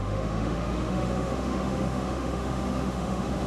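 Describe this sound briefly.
JCB 3DX backhoe loader's diesel engine running, its revs rising and falling as it drives through shallow river water, with water splashing and spraying around the wheels and bucket.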